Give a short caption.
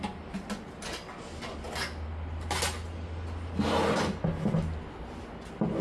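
Irregular clicks, knocks and short scrapes of metal and plastic PC parts being handled and fitted together: a vertical GPU mount bracket being test-fitted into a computer case.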